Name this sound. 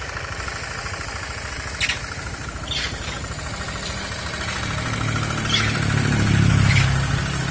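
scooter engine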